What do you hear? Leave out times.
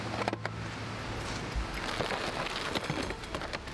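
A steady rushing noise.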